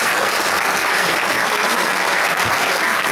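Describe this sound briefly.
An audience applauding: many hands clapping together in a steady, dense run.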